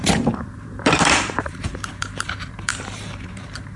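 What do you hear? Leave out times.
Fingers opening and handling a cardboard gift box of pens: scattered light clicks, taps and rustles of the cardboard lid and plastic tray.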